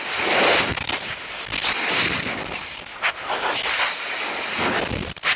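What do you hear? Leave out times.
Wind rushing and buffeting over an onboard rocket camera's microphone, loud and gusty, with a few brief crackles and dropouts.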